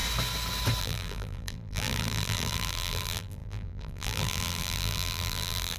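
Cordless drill/driver motor whining in three short runs of about a second and a half each, backing screws out of an inkjet printer's metal carriage frame. A sharp click comes after the third run.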